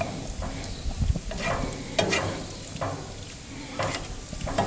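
Tongs scraping and stirring macaroni in a small frying pan on a gas grill, in a series of short, irregular scrapes about one or two a second, over the faint sizzle of the macaroni frying in butter.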